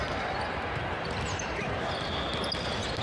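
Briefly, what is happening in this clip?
Balls bouncing and thudding in a sports hall, against a steady wash of hall noise.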